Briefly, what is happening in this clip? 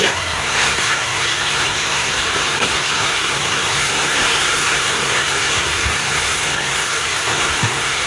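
Metal spatula scraping and clanking against a steel wok in irregular runs of sharp strokes, over the steady hiss of pork slices sizzling in the hot pan.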